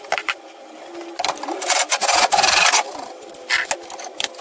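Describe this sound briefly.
Table saw running and cutting a wooden disc on a circle-cutting jig.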